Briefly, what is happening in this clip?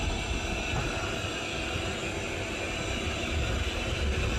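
Roborock S7 robot vacuum running steadily as it sweeps across a tile floor.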